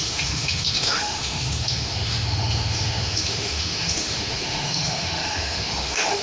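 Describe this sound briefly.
Aloo puris deep-frying in hot oil: a steady crackling sizzle.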